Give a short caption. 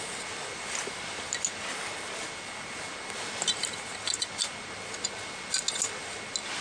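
Small plastic parts of a disassembled Astroswitch toy being handled and set down: scattered light clicks and taps.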